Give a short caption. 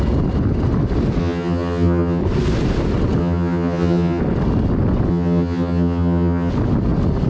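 Small boat's outboard motor running under way, with wind rushing over the microphone through the first two-thirds.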